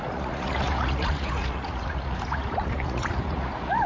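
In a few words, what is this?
water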